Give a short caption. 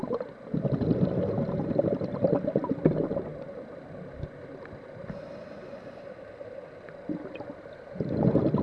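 Scuba regulator breathing underwater.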